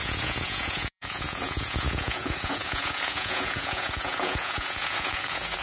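Sliced onions, curry leaves and green chillies sizzling in hot oil with mustard seeds in a stainless steel kadai, a steady hiss with fine crackling, stirred with a wooden spatula. The sound cuts out for an instant about a second in.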